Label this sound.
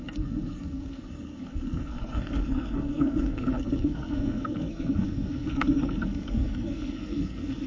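scuba regulator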